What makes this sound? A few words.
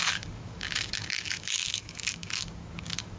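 cardboard box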